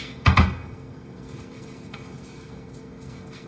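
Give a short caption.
Kitchen cabinet door being swung shut.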